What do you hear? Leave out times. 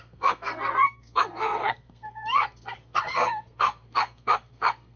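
Tiny Chihuahua yapping while playing.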